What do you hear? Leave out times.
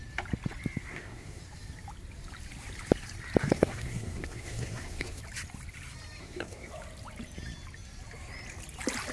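Water splashing and being poured from a plastic mug onto the still surface of flood water.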